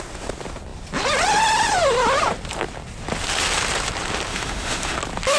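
Footsteps, then a tent zipper pulled open in a sweep and nylon rustling as someone climbs into the tent. A low wind rumble on the microphone cuts out near the end, once inside the tent.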